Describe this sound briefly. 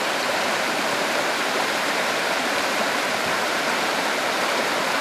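Salmon stream rushing over rocks: a steady, loud rush of whitewater.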